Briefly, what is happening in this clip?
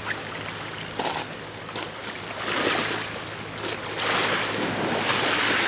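Small sea waves lapping and washing over a pebble beach.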